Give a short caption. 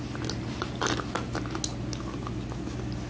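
Dog gnawing on a chew bone held in a person's hand: scattered crunching clicks of teeth.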